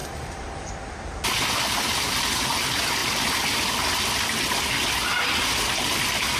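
Water trickling and splashing steadily as thin streams fall from a rock ledge into a garden pond. It starts abruptly about a second in and cuts off just before the end.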